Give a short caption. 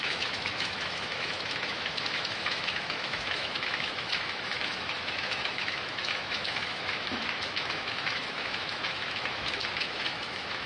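Heavy rain falling steadily: a dense, even hiss with many small drop ticks close by.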